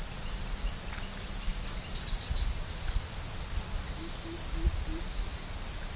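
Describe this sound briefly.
Steady, high-pitched chorus of insects.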